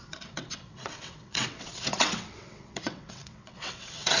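Hands handling a cardboard box: scattered rustles, scrapes and light taps of fingers and card, a few of them louder, the loudest near the end.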